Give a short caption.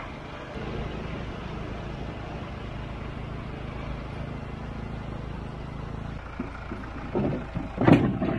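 Engine running steadily.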